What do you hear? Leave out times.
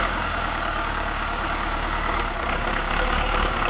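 Belarus tractor's diesel engine running as the tractor drives through snow and mud.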